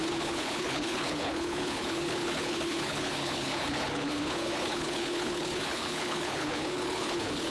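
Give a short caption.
Small engines of motorcycles and a kart running hard as they ride the wooden wall of death, very loud throughout, the pitch rising and falling over and over as they circle.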